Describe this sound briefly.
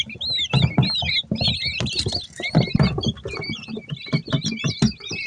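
A brood of two-day-old coturnix quail chicks peeping continuously: many short, high, overlapping cheeps with frequent soft low knocks underneath.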